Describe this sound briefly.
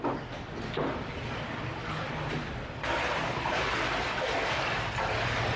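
Floodwater sloshing and splashing as feet wade through shin-deep water and hands work in a plastic basin of water.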